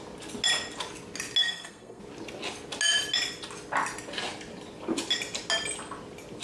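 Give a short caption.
Metal spoons and forks clinking and scraping against ceramic bowls as three people eat noodles fast.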